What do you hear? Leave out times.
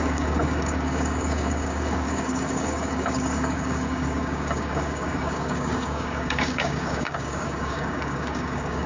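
Steady low drone of a vehicle's engine and tyres driving along a road, heard from inside the vehicle.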